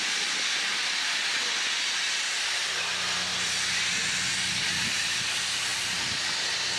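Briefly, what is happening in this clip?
A train standing close by gives a loud, steady hiss with a low hum underneath.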